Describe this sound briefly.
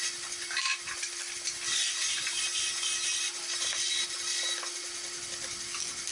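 Electric power tools working wood: a steady motor hum with scraping, cutting noise.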